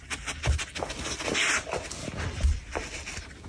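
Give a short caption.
Dog sniffing and nosing through the pockets of a plush fabric snuffle mat for hidden treats.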